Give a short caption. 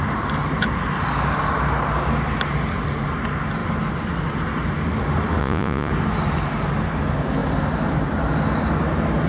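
A hot rod's V8 engine idling steadily.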